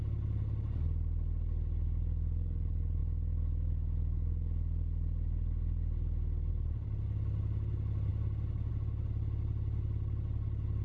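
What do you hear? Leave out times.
Porsche 911 Targa 4S flat-six engine idling steadily.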